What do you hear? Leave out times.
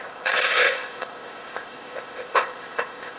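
Scattered metallic clinks and scrapes of steel parts and hand tools being handled.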